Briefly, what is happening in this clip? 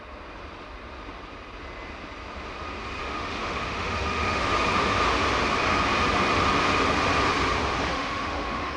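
Nankai 50000 series Rapi:t limited express electric train approaching and passing at about 104 km/h.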